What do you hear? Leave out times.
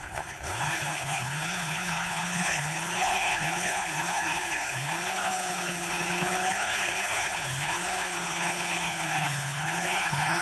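Husqvarna 395 XP two-stroke chainsaw bucking felled rubber-tree logs. It runs at full throttle, its pitch sagging and recovering as the chain bites into the wood.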